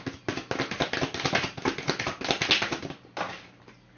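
A tarot deck shuffled by hand: a quick run of card flicks and taps for about three seconds, then a card laid down on the table with a single tap near the end.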